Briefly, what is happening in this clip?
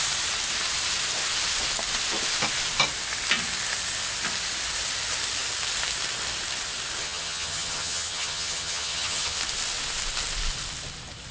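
Food sizzling steadily as it fries in a hot pan, with a few crackles and spatters along the way.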